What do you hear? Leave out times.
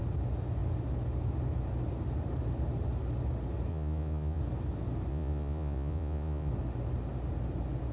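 Dash 8-100 turboprop's engine and propeller drone heard inside the cabin on approach.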